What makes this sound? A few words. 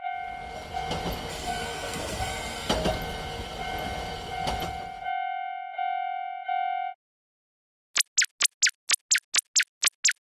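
crossing bell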